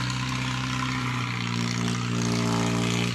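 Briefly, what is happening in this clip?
Engine of a vehicle on chained tyres, running steadily under load.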